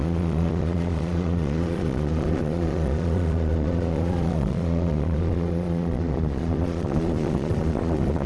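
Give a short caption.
Jet boat engine running steadily at speed, with water spray and wind rushing past.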